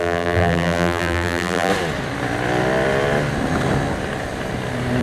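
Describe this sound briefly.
Sachs MadAss 125's single-cylinder 125cc engine under way, its pitch rising again and again as it accelerates and dropping back between gears.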